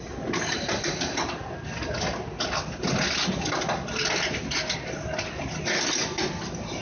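Ribbed vacuum hose being wrapped back around an upright vacuum cleaner by hand: faint rustling and scraping with scattered light plastic clicks and knocks, the loudest about five and a half seconds in.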